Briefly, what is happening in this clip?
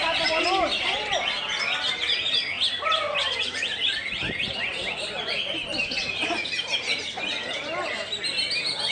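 Cucak ijo (green leafbird) singing a continuous, busy stream of high chirps and warbling phrases, without a break, with other birdsong mixed in.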